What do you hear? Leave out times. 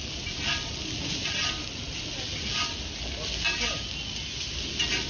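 Chowmein noodles and vegetables sizzling on a large flat griddle while two metal spatulas scrape and strike against it, tossing and chopping the noodles.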